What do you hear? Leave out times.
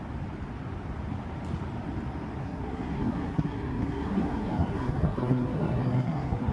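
A Brussels STIB tram, a Bombardier Flexity Outlook of the 3000 series, running in on its rails. The running noise grows louder as it nears, peaks with a short hiss.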